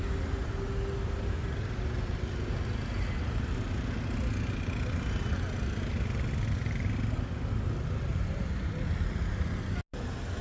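Dense road traffic of motorbikes and cars, a steady loud rumble, broken by a sudden brief dropout about ten seconds in.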